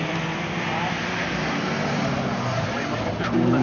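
Several folkrace cars' engines running hard around the track, heard from across the course, their engine notes rising near the end as the cars come up the straight.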